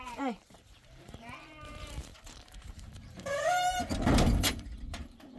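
Goats and sheep bleating, three calls, then the stable door pushed shut with a loud bang about four and a half seconds in.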